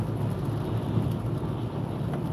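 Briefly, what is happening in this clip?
Inside a car's cabin at motorway speed on a wet road: a steady low rumble of tyre and engine noise.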